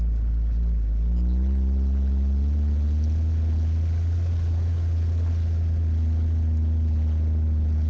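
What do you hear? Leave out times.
Nissan Patrol GR Y60's diesel engine heard from inside the cab while driving off-road.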